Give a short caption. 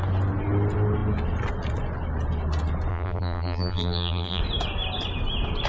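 City street ambience: a steady low hum and rumble.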